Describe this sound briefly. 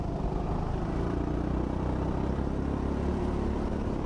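Small go-kart engines running loud and steady, their pitch rising and falling as the throttle opens and closes.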